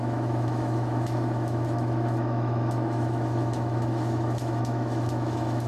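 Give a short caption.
DC stick-welding arc crackling and humming as a Certanium 889 rod runs a bead on cast iron, with the stick welder's cooling fan making a loud racket behind it, fouled by mud dauber nests built on the fan.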